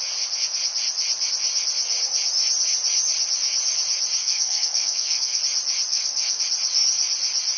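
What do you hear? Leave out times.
Insects chirring.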